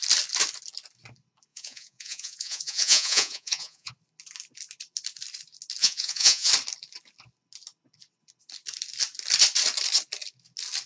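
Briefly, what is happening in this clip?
Trading-card pack wrappers being torn open one after another.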